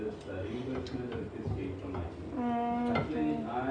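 A person's voice, talking or vocalising in short bits that the transcript does not catch, with one held note about two and a half seconds in. A few light clicks are heard along with it.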